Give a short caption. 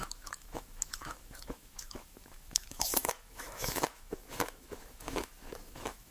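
Close-up eating sounds: a person bites into and chews a yellow, sprinkle-coated sweet stick, giving a dense, irregular run of sharp crunches and chewing.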